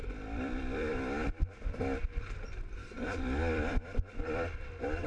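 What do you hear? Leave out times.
Dirt bike engine revving up and down repeatedly as the bike rides a rough trail, under a constant low rumble of wind on the helmet microphone.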